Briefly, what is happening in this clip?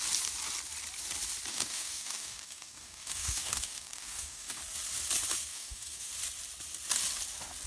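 Sickle cutting and gathering dry, ripe rapeseed stalks.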